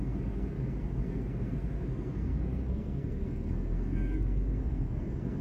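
Steady low rumble of a car's engine and road noise heard from inside the cabin while driving in town traffic, growing a little stronger in the middle.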